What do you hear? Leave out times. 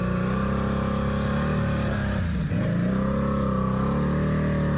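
ATV engine held at high revs as the quad churns through a flooded mud hole, the pitch wavering up and down with the throttle.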